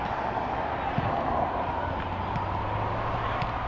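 Footballs being kicked and passed, a few scattered dull thuds, over a steady rushing background noise.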